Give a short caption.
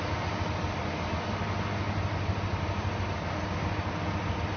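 Concrete pump and ready-mix truck engines running steadily at a construction site, with a few scattered clanks.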